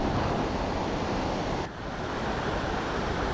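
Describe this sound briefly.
Steady rush of water from a small waterfall and the muddy stream it sends flowing across the road.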